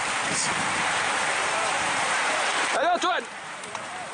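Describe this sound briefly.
A bunch of racing bicycles passing close by.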